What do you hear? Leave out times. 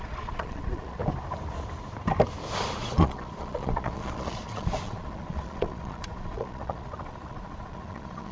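Small fishing boat on the water: scattered knocks and bumps of gear and feet on the deck.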